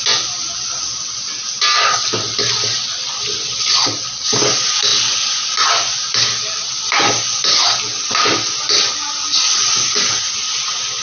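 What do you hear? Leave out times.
Pork pieces sizzling in a wok.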